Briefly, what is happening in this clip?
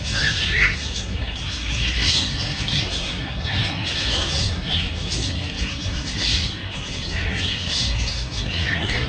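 A flock of caged cockatiels chirping and chattering without a break, with many short rising whistles, over a low steady rumble.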